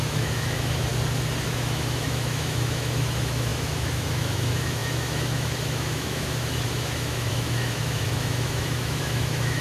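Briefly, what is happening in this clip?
Steady low mechanical hum running without a break.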